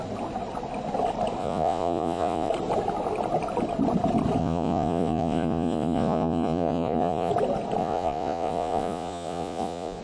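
Underwater sound on a reef: a scuba diver's exhaled bubbles gurgling, with dense fine crackling throughout. The sound cuts off abruptly near the end.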